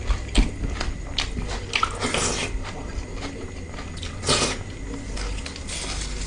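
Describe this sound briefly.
Close mouth sounds of a person eating butter chicken with raw onion: steady wet chewing with several louder crisp crunching bites.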